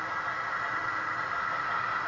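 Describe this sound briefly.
HO scale model diesel locomotives running on a DCC layout.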